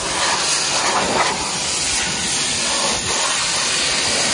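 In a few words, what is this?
pressure washer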